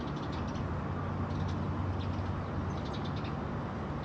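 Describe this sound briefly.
A flock of house sparrows chirping in a bush: many short, separate chirps scattered throughout, over a steady low background rumble.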